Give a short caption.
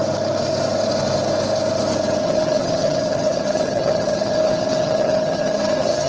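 Gryphon diamond bandsaw running steadily, its diamond blade cutting through the stony skeleton of a Lobophyllia coral.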